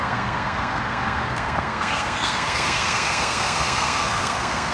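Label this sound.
RC car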